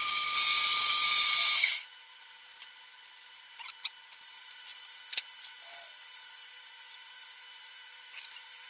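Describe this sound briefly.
Metal lathe turning a 1144 stressproof steel bar, a loud steady high-pitched whine with a held tone.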